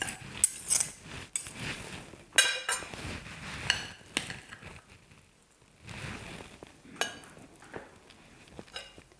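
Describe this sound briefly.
Metal spoon and cutlery clinking and scraping against a glass baking dish and a plate as a portion of sweet-potato and ground-beef casserole is served and cut, with a series of sharp clinks among softer scrapes.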